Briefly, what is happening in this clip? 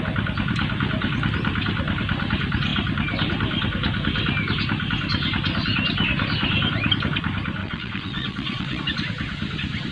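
Open-air riverbank ambience: many small birds chirping over a steady low rumble.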